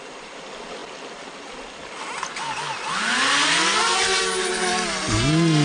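Small folding quadcopter drone's propellers spinning up about two seconds in, the whine rising steeply in pitch as it lifts off, then running loud while hovering, the pitch shifting up and down. A stream runs quietly beneath.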